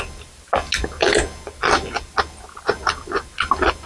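Crunchy chewing of raw cucumber: a run of irregular crisp crunches, the loudest a little over a second in and again about two seconds in.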